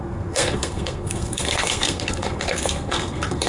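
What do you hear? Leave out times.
Curry roux packaging being torn open and crinkled by hand.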